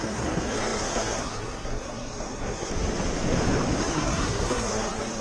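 Sea surf washing steadily over a rocky shore, with wind rumbling on the microphone.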